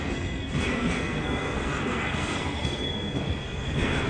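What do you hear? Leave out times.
Double-stack intermodal freight train's well cars rolling past close by: a steady, heavy rumble of steel wheels on rail with scattered clicks over the rail joints, and a thin, high wheel squeal that fades and returns.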